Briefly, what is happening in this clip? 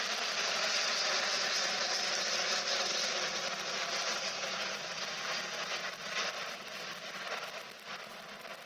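Airbus A330-200 twin-engine jet airliner at takeoff thrust, climbing out.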